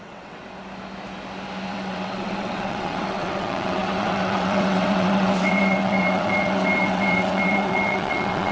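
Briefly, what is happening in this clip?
Greyhound intercity coach's diesel engine running as the bus drives close past.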